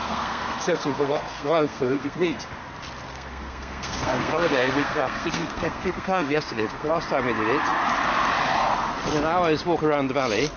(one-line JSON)
{"title": "Walk Three: Wild food walk", "date": "2010-10-04 16:01:00", "latitude": "50.39", "longitude": "-4.10", "altitude": "67", "timezone": "Europe/London"}